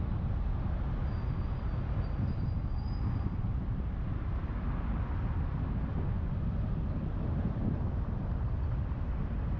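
Steady low rumble of road, tyre and engine noise from a car driving at town speed. About a second in, a faint thin high whistle lasts for roughly two seconds.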